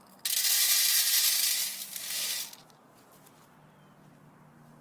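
Dry cat kibble poured from a container onto a metal tray: a sudden loud rattling spill that lasts a little over two seconds, then stops.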